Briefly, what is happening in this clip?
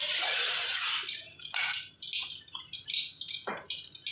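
Water splashing and dripping as koro beans are scooped with a metal slotted spoon from a pot of water and dropped into a pot of boiling eggplant, with irregular clinks and knocks of metal utensils against the aluminium pot.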